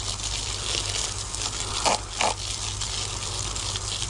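Garden hose spray nozzle running a steady stream of water that splashes into the soil of a potted tomato plant.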